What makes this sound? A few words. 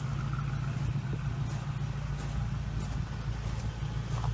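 car engine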